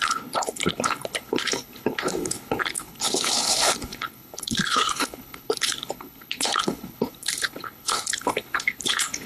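Close-miked chewing of edible chocolate 'soap', with wet mouth clicks and smacks coming thick and irregular. There is a short hiss about three seconds in.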